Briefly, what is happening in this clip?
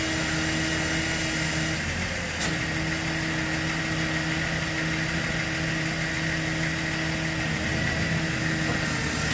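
Engine-driven hydraulic system of a Trail King TK80HST trailer running steadily as its hydraulic tail lifts from the lowered loading position to level with the deck: a steady drone with a faint high whine.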